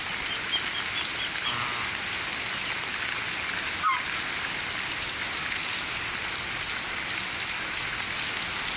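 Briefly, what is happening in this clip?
Steady rain hiss.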